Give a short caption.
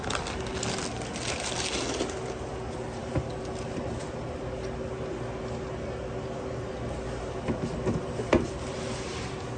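Steady hum of sandwich-counter equipment with a few faint steady tones, under handling noises from food prep.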